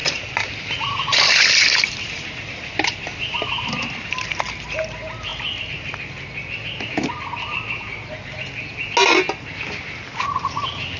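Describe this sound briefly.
Chicken, lemongrass and chilli sizzling as they stir-fry in a large metal pot, with a metal utensil clanking and scraping against the pot many times.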